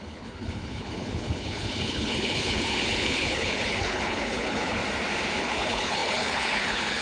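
Electric multiple-unit passenger train passing close by: the rumble of wheels on rail and rushing air builds over the first two seconds, with a couple of sharp knocks, then holds loud and steady.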